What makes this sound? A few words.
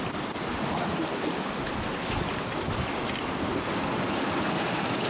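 wind and waves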